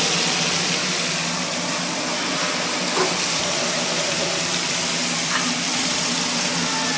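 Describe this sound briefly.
Fish sizzling as it grills, over a steady low hum, with a few light clicks.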